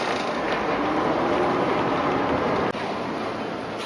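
Water bus under way: its engine running with water rushing past the hull, a steady noisy rush. It swells over the first three seconds, then drops suddenly with a click.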